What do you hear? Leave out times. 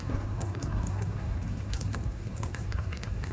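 A mini lop rabbit chewing and licking soft peeled banana: faint, quick, moist clicks from its teeth and mouth.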